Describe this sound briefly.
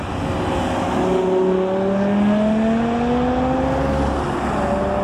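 A car's engine pulling away under acceleration.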